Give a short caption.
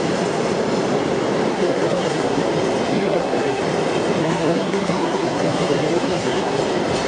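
Car-carrier wagons of a freight train running past, their wheels rumbling and clacking over rail joints.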